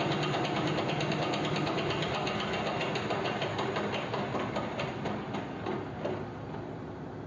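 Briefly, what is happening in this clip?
Metal lathe running while a single-point tool cuts an external thread on a bar.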